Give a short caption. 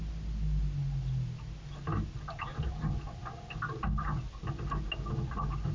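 Irregular clicks and knocks from handling on a small boat's deck while a fish is fought on a spinning rod, over a low steady hum.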